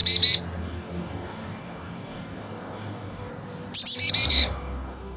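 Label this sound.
chickadee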